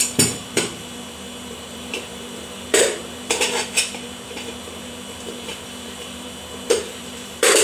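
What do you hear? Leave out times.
Irregular metallic clinks and knocks as the ceiling fan's cover and motor body are shifted and turned against each other to line up the screw holes during assembly.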